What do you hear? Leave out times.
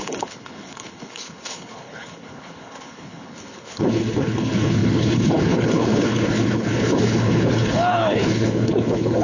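A 1963 Flxible "Fishbowl" bus running and driving off.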